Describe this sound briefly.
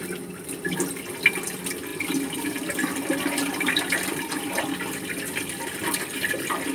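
Boiling water poured steadily from a metal pot into a bathroom sink, splashing into the basin and down the drain.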